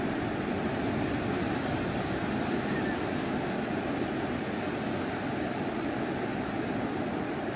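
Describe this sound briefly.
Ocean surf breaking and washing up a sandy beach, a steady rush of waves.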